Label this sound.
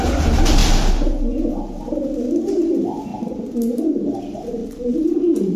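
pigeon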